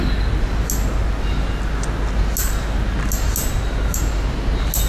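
Computer mouse clicking: several sharp single clicks, irregularly spaced, over a faint steady low hum.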